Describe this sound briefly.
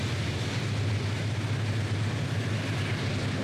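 Freight train boxcars rolling past close by: a steady low rumble of wheels on rail.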